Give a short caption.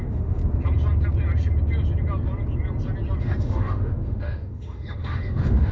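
A man's voice on a recorded phone call, played back with a heavy, steady low rumble running beneath the speech.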